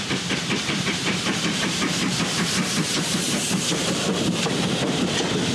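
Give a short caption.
Steam locomotive hauling a train of coaches, its exhaust beats chuffing rhythmically and growing steadily louder as it approaches.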